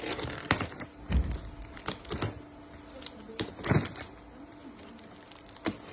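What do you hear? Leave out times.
A cardboard parcel wrapped in plastic film being handled and cut open by hand: irregular knocks and taps on the box with rustling and crinkling of the plastic, over a faint steady hum.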